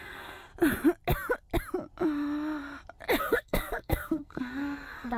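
An elderly woman coughing in two fits of several coughs each, with a long held groan between them.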